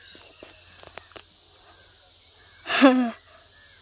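A leaf whistle: a leaf held taut between the fingers and blown across at the lips gives one short, loud reedy squawk about three seconds in, dropping in pitch as it ends. A few faint light clicks come before it.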